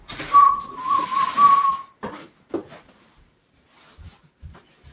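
Cardboard scraping and rustling as a large inner box is worked against its shipping carton, with a steady high squeak lasting about a second and a half; then a few light knocks and taps of cardboard being handled.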